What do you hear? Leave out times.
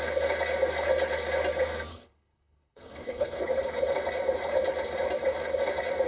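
Bosch toy washing machine's small battery-powered motor turning the drum with a steady whirr and rattle.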